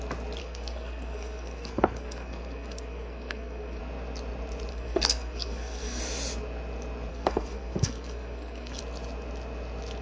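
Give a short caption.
Wet squishing and crinkling as plastic-gloved hands peel boiled shrimp over a plastic seafood-boil bag.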